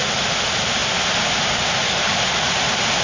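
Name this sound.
river rapids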